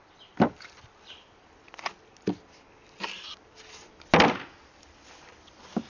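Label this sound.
knife and bones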